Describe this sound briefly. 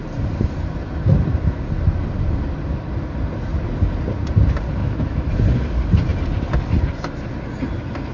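Inside a Suzuki Jimny's cabin as it crawls down a rough, rocky track: a low vehicle rumble with irregular knocks and jolts as the wheels go over loose rocks.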